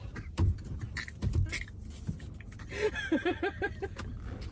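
A woman laughing in a quick run of short bursts about two and a half seconds in, with a few soft thumps before it and a sharp click near the end.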